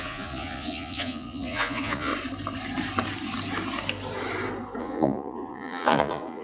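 Whiteboard eraser rubbed back and forth across a whiteboard, wiping off marker writing; the rubbing stops about four and a half seconds in, followed by a couple of light knocks.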